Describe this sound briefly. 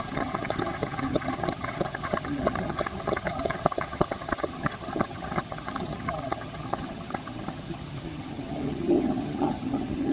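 Crowd of spectators clapping in a steady patter of many hands, with voices chattering underneath.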